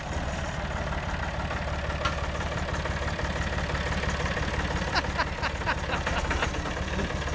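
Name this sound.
tractor engine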